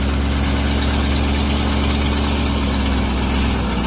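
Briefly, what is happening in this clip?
Utility bucket truck's engine running as the truck drives slowly, in several spliced clips that change abruptly.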